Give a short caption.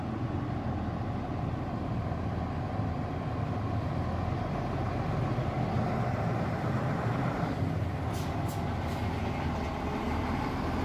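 The turbocharged, intercooled six-cylinder diesel engine of a 1986 DAF 3300 truck running at low speed.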